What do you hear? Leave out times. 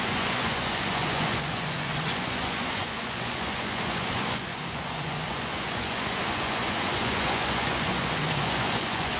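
Thunder rolling over steady rain in a thunderstorm.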